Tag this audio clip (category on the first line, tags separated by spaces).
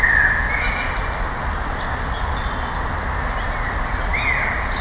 Soundscapes > Nature
raspberry-pi natural-soundscape nature field-recording alice-holt-forest phenological-recording meadow